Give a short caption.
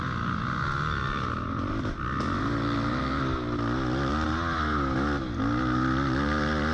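Racing ATV's engine heard from on board, revving up and falling back again and again as the quad is throttled and shifted along a rough trail.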